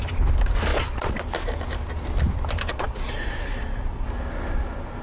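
Clicks and plastic rattles as a patient lift's charger cord and plug are handled and plugged into an extension cord reel, about half a dozen sharp clicks in the first three seconds, then quieter fumbling.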